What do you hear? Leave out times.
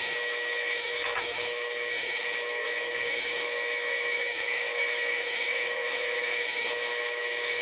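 Bench buffer with cloth buffing wheels running.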